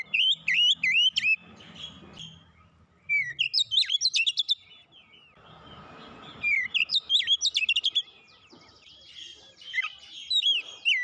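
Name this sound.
magpie-robin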